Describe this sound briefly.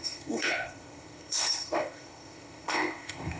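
Metal kitchen utensils clinking and knocking, about six separate knocks, a few with a short metallic ring: a spoon being handled against metal ware while ghee is readied for the paratha.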